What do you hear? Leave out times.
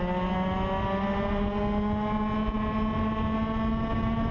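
Onboard sound of a Yamaha KT100 two-stroke kart engine at racing speed.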